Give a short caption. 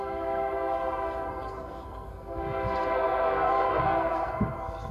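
Diesel locomotive air horn of an approaching train, not yet in view, sounding a grade-crossing pattern: two long blasts and a short one, with the next long blast about to follow. It grows louder and brighter as the train nears.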